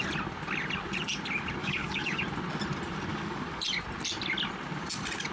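Budgies chattering in short, quick chirps, with a few louder, sharper calls about four and five seconds in, over a steady low hum.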